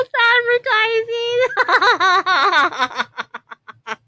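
A woman laughing hard in high-pitched, drawn-out notes that waver in pitch, trailing off into short, breathy bursts near the end.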